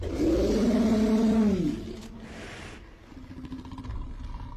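A large reptilian film monster's roar: one loud, drawn-out cry that starts a moment in, lasts under two seconds and drops in pitch as it ends, followed by a quieter low rumble.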